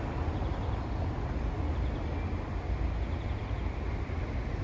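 Steady running rumble of an open vintage electric tram car on the move, with wind buffeting the microphone.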